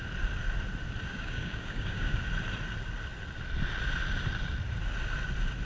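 Wind buffeting an action camera's microphone during a fast downhill slide on groomed snow, with the hiss of sliding on the snow swelling twice, about one and a half seconds in and more strongly about three and a half seconds in.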